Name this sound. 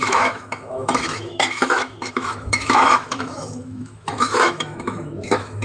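ladle and pot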